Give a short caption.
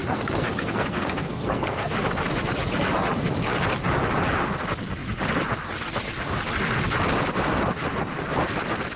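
Wind buffeting the microphone of a motorcycle riding at speed: a loud, uneven rush that swells and dips.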